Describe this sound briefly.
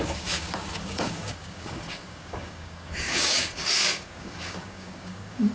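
A distressed man breathing hard.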